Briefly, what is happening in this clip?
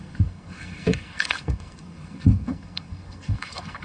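Irregular knocks and thumps on a small fishing boat, with short splashes of water against the hull.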